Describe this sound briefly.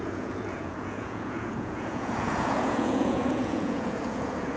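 Twin-engine jet airliner climbing out after takeoff and passing overhead.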